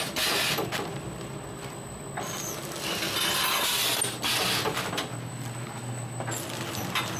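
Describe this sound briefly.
Semi-pneumatic cup-filler pouch packing machine running.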